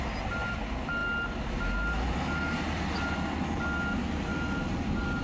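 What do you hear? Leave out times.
Diesel engines of a Shantui crawler bulldozer and dump trucks running steadily.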